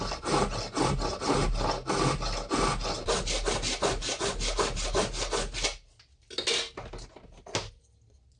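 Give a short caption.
Wooden-handled handsaw cutting through a quartersawn beech board, in two long runs of quick, even strokes with a short pause between them.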